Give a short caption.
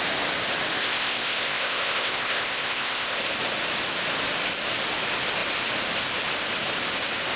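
Steady rush of water from a small mountain waterfall and rocky stream.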